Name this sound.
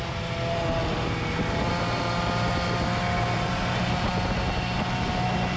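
snowmobile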